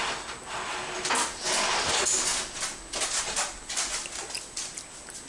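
A few light knocks and clatters of household objects being handled, the two clearest about a second and a half and two seconds in, with faint ticks in between.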